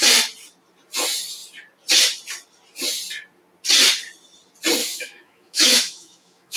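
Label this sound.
breathing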